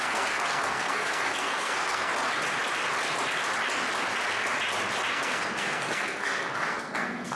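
Audience applauding: dense, steady clapping that thins out and fades near the end.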